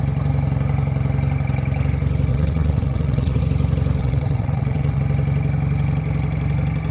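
Benelli Patagonian Eagle 250's V-twin engine idling steadily, a constant low drone with no revving.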